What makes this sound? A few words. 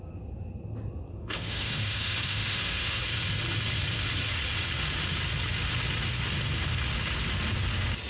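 frying ham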